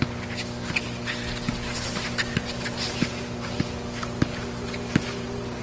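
Basketball being dribbled on a concrete court: short knocks about every two-thirds of a second, over a steady low hum.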